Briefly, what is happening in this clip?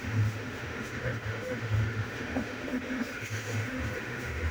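Wooden spatula stirring raw rice grains in ghee in an aluminium pressure-cooker pan, the grains rustling and the spatula scraping against the metal.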